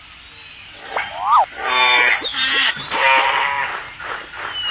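A string of animal calls: a quick rising-and-falling whistle-like call about a second in, then two louder pitched calls with a quavering tone, then a steady pulsing call repeating about three to four times a second.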